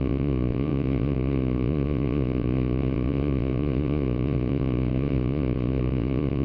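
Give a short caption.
Steady hum of a small camera drone's motors and propellers in level flight, a low whine holding one pitch and loudness throughout.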